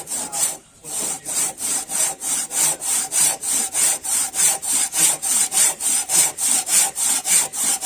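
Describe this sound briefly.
Handsaw cutting across a wooden beam by hand: steady, rhythmic back-and-forth strokes.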